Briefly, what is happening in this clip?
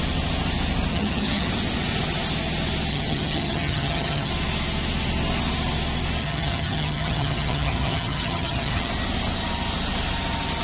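Band sawmill running steadily, its blade cutting lengthwise through a joar log: an even machine drone with a faint high whine from the blade.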